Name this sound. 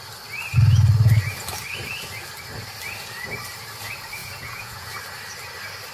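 tiger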